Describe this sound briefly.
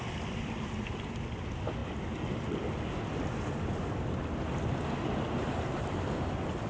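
Wind buffeting the microphone over the steady wash of ocean surf against the jetty rocks, an even noise with no distinct events.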